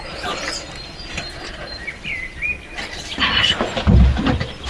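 Mostly quiet, with a few faint bird chirps about two seconds in. Near the end come rustling and low bumps as someone comes in through the shed door.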